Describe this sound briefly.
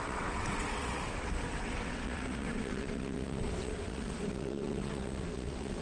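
Wind rumbling on the camera's microphone.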